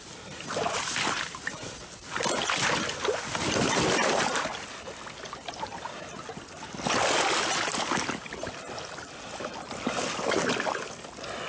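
Wading in chest waders through deep mud and water, sinking to the waist: water and mud sloshing and splashing in a few irregular surges, loudest about four seconds in.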